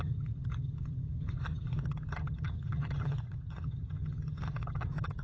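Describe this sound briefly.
Vehicle driving slowly over a rough dirt trail, heard from inside: a steady low engine and tyre rumble with frequent irregular knocks and rattles as it rides over the bumps and ruts.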